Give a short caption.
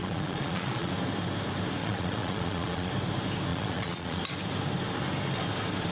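Steady loud roar of a glassblowing workshop's gas furnaces and blowers.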